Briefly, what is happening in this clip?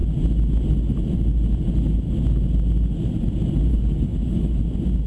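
Steady cabin noise inside a Boeing 737-200 Advanced in flight: its Pratt & Whitney JT8D turbofans and the airflow make a loud, even low rumble, with a fainter high hum above it.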